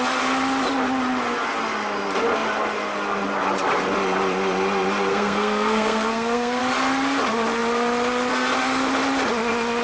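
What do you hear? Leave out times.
Turbocharged Honda K22 engine of a Honda NSX race car heard from inside the cockpit, at full throttle on track.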